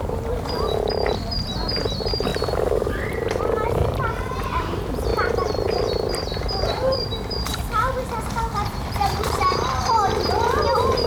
Dell pocket Park pond, mating frogs, kids playing in the playground